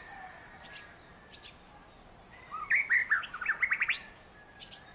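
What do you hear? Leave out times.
Songbirds chirping.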